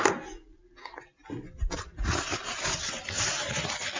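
Soft rustling and rubbing noise from hands moving near the microphone. It starts about one and a half seconds in, after a brief quiet spell.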